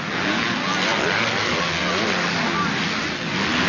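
Ambient race sound of 250-class motocross bike engines revving up and down on the track, heard at a distance.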